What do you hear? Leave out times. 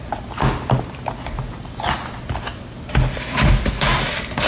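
Plastic spoon stirring and scraping shaving cream in a plastic tub: a run of small irregular clicks and taps.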